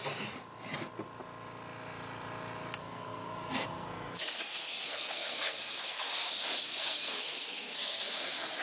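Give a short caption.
Compressed-air blow gun blasting dust and cat hair out of a vintage tube transmitter chassis.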